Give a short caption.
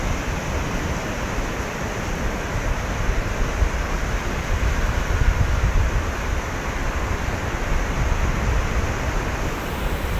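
Ocean surf breaking and washing up a sandy beach.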